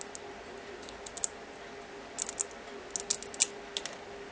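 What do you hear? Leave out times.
Hobby knife blade scraping and trimming a small 3D-printed plastic part.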